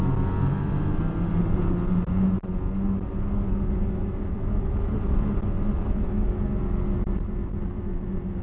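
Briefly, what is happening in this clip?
Snowmobile engine running under way along a trail.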